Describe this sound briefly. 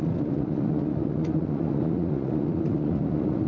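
Steady cabin drone of a Boeing 737-700 in climb: its CFM56-7B engines and the rushing airflow, heard inside the cabin from a seat over the wing.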